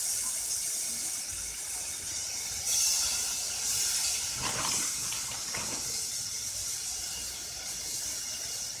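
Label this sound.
frying food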